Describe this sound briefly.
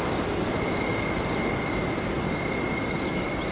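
Night-time forest ambience.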